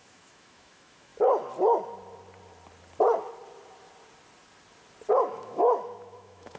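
A dog barking: five short barks in a two, one, two pattern.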